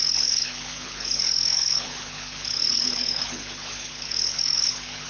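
High-pitched trilling call of a small night-calling animal, each trill about two-thirds of a second long, repeated about every second and a half, over a steady low electrical hum.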